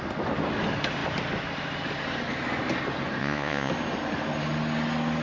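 Semi-truck diesel engine running steadily at idle, a low constant rumble.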